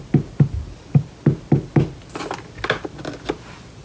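A rubber stamp on a clear acrylic block and an ink pad tapped together repeatedly to ink the stamp: about nine sharp knocks, roughly three a second. Lighter clicks and handling noises follow.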